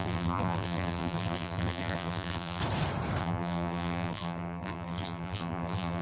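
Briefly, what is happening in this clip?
Two dogs, a large black dog and a small puppy, playing and scuffling in dry leaves and twigs: paws scrabbling and rustling.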